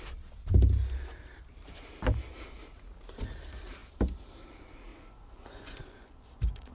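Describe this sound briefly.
Marine plywood floor board being handled and set into place over the boat's fuel tank bay: a series of separate wooden knocks and thumps.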